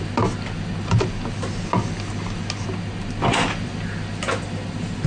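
Scattered small clicks and knocks of plastic cable connectors and a small controller box being handled and set down on a desk, about seven in all, the loudest about three and a half seconds in.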